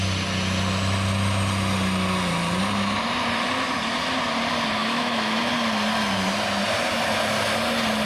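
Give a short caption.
A modified John Deere pulling tractor's engine idles steadily while hooked to the sled.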